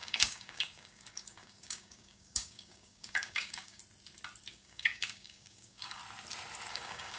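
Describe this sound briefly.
Egg-coated chicken shami kababs shallow-frying in hot oil in a nonstick frying pan: scattered crackling and popping.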